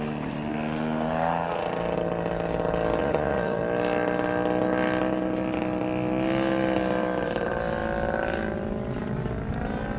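Model aircraft engine of a scale RC de Havilland Tiger Moth biplane running in flight, its pitch wavering up and down as the plane passes and climbs.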